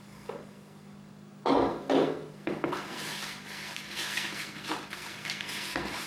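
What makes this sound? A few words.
soil mixing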